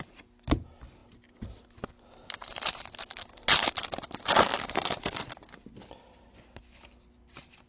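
Foil wrapper of a trading-card pack crinkling and tearing as the pack is ripped open, loudest in the middle, after a few light clicks of cards being handled.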